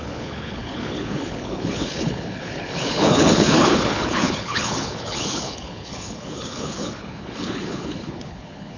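Electric RC car driving past over grass and dirt, its drivetrain running with a mechanical, gear-like rasp. Loudest about three seconds in as it passes close, throwing up dirt, then it fades away with a few smaller swells.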